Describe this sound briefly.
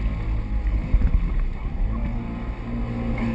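Yamaha stand-up jet ski engine running at speed over the hiss of spray.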